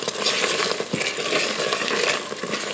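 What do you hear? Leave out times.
Silicone spurtle stirring wilted spinach into a thick, sizzling cream sauce in a multi-cooker's ceramic-coated inner pot: wet churning and sizzling with scattered light taps of the spurtle against the pot, growing gradually quieter.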